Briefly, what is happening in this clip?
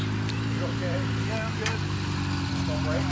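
Truck engine running under load as it tows a dragster out of a muddy ditch on a strap.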